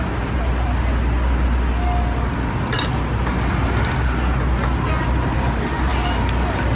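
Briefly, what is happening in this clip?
Street traffic rumbling steadily, with voices in the background and a few sharp knocks from spray cans and metal lids being handled and set down on the painting table.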